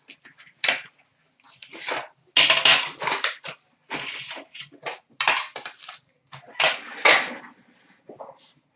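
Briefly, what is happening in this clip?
A sealed Upper Deck Premier hockey card box being handled and opened: irregular bursts of crinkling and rustling packaging, with sharp knocks and clicks as the box and its pack are set down on a glass counter.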